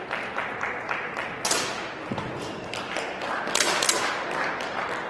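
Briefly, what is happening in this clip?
10m air pistol shots going off one after another from several shooters, each a sharp crack with a ringing tail in a large hall, with lighter clicks and taps in between.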